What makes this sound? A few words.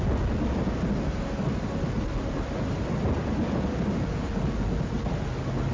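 rumble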